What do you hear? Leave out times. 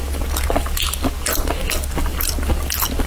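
Biting and chewing of whole shell-on prawns: a dense, continuous run of crisp crunches as the shells are bitten through, mixed with wet chewing.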